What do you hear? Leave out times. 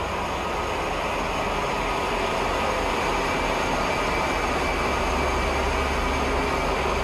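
Locomotive-hauled passenger train running into the station.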